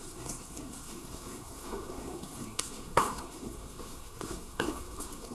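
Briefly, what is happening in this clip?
Soya chunks simmering in masala gravy in a pan, with a faint, steady sizzle and bubbling. A wooden spatula stirs them, clicking against the pan a few times.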